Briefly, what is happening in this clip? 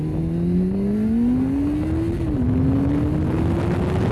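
1999 Kawasaki ZX-6R's inline-four engine accelerating hard, with wind rushing over the windscreen-mounted microphone.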